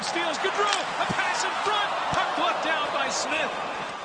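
Ice hockey game sound in an arena: many crowd voices shouting and calling out at once, with sharp knocks and scrapes of sticks, puck and skates from the play at the net.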